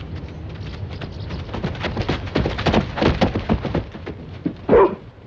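A quick run of crackling footsteps through dry leaf litter and undergrowth, then a dog gives one short bark about four and a half seconds in, the loudest sound.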